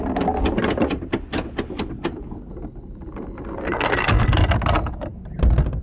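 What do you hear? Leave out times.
Wooden Percy toy engine rolling down a plastic Take-n-Play track, its wheels clicking rapidly over the track.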